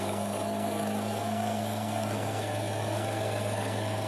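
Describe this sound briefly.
Diesel mud trucks' engines running hard in deep mud.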